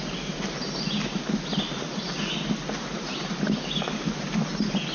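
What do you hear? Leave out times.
Footsteps of a hiker on a leaf-littered dirt trail.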